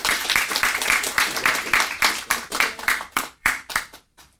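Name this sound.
clapping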